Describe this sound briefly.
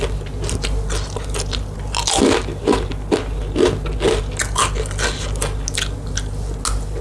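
A person chewing and biting into a mouthful of rice noodle salad with fresh raw vegetables, with crisp crunches throughout.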